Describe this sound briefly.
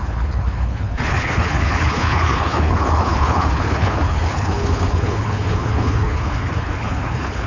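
Street traffic.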